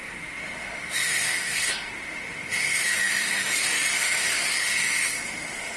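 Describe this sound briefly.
Sliding table saw running with a steady high whine, its circular blade cutting through a pine board in three passes.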